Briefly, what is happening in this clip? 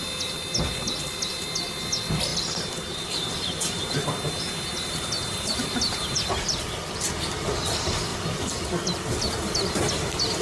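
Class 810 diesel railcar approaching.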